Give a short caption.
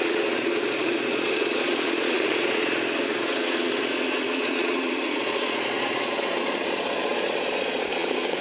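John Deere diesel farm-stock tractor pulling a weight-transfer sled at full throttle, its engine running hard and steady under heavy load.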